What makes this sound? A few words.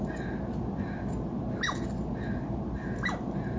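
animal chirps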